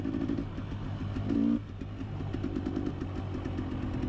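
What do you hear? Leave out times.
Dirt bike engine riding a trail, the throttle opening and closing.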